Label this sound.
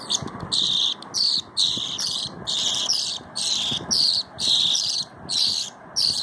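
budgerigar chick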